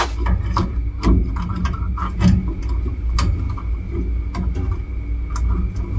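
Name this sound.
handling clicks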